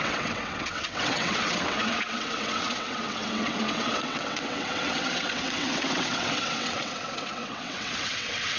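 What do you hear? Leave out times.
24-volt Power Wheels Jeep running: its small electric drive motors whine steadily, wavering a little in pitch, over the grinding of its hard plastic wheels on asphalt.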